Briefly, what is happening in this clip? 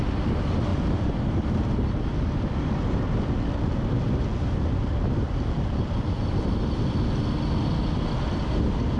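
Steady wind rumble and road noise from riding along a road on a moving motorbike, with the engine's hum underneath.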